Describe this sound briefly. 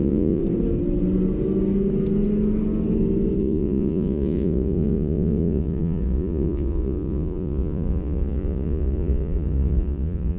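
Ford Focus RS's turbocharged four-cylinder engine heard from inside the cabin under hard driving on a track, its pitch climbing as it pulls through the gears and dropping at each lift or shift, several times over, with steady tyre and road noise underneath.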